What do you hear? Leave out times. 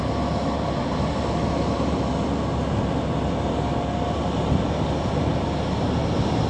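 Two-car Tatra T3 tram running on street rails through a curve.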